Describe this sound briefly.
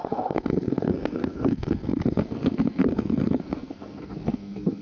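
Bathwater sloshing and splashing around a camera held at and just under the surface.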